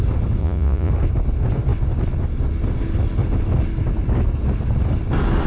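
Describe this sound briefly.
Onboard sound of a motorcycle on the road.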